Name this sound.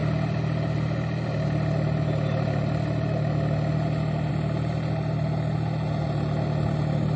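tractor engine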